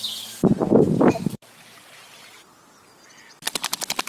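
A beagle puppy rustling through a pile of loose hay, then shaking its head hard, its ears flapping in a fast rattle of about a dozen slaps in a second.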